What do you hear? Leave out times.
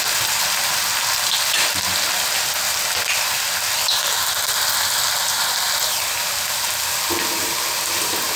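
Medu vadas deep-frying in hot oil in a kadhai: a steady sizzling hiss that starts suddenly as the batch goes into the oil, with scattered pops and clicks.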